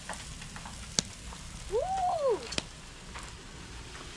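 Crackle and sizzle from a wood campfire and ribeye steaks on a charcoal grill, with sharp pops about a second in and again near three seconds. A voice is heard briefly at about two seconds.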